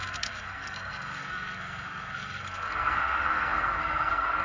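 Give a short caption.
Radio-controlled CAT compact track loader running: a steady high motor whine, with its rubber tracks and bucket scraping and crunching over loose gravel ballast.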